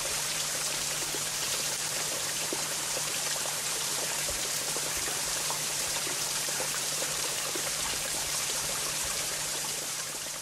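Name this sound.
water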